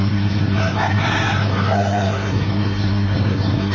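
A rooster crowing faintly about a second in, over a steady low hum and background noise.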